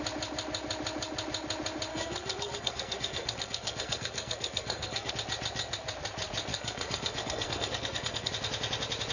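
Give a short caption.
Small generator engine running on wood-gas (syngas) from a wood-pellet gasifier.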